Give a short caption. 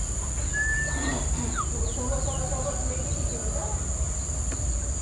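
Steady high-pitched insect drone.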